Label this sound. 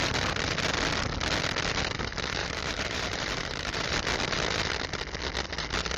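wind noise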